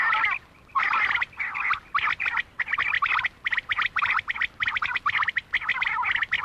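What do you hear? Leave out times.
Common quail calling: quick runs of sharp, chattering high notes, repeated over and over with short pauses between the runs. This is a recorded quail call played to lure male quail.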